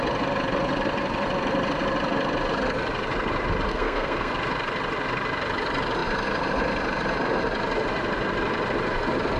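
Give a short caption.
US Coast Guard MH-65 Dolphin twin-turbine helicopter hovering low overhead: steady rotor noise and turbine whine.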